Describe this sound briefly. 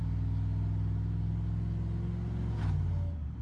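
A pickup truck's engine heard from inside the cab, accelerating through the gears of a newly installed automatic transmission. The engine note rises steadily.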